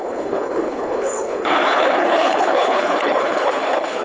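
Helicopter flying overhead: a steady engine and rotor noise that grows fuller and a little louder about halfway through.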